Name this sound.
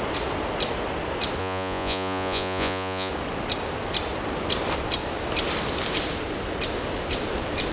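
EMF meter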